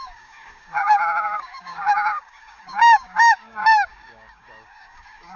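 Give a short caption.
A flock of geese honking overhead: repeated two- and three-note honks over a steady din of distant calling.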